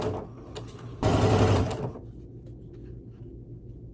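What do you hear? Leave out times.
Janome M7 sewing machine stitching pieced quilt fabric.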